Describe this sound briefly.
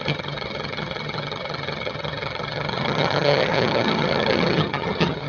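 Loaded dump truck's diesel engine running steadily at idle.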